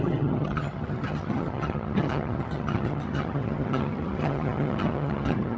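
Factory workshop noise: a steady low hum with irregular light clicks and knocks, about one or two a second, after a low thump at the start.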